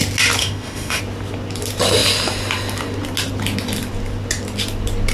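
Craft scissors snipping out a temporary tattoo from its paper sheet: a few quiet, irregular snips, with a short crinkle of paper about one and a half seconds in.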